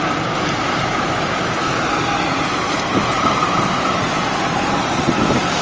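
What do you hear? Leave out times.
Wind on the microphone over the steady engine drone of a harbour tug and container ship, with a faint steady whine, as the tug assists the ship in berthing.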